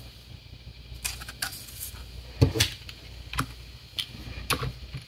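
Scattered light clicks and taps of a 3D-printed plastic frame and a small screwdriver being handled, the loudest pair about two and a half seconds in.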